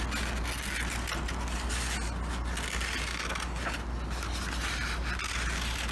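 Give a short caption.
Scissors cutting through folded construction paper along a curved line, with irregular short snips and the rustle of the paper being turned between cuts.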